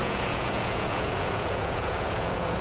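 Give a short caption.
Dirt late model race car V8 engines running at race pace around a dirt oval. The engine note rises and falls over and over, climbing on the straights and dropping into the turns.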